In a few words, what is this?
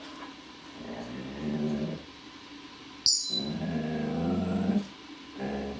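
dog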